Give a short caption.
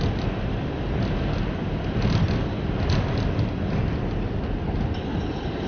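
R142 subway train running at speed through the tunnel, heard from inside the car: a steady rumble of wheels on rail.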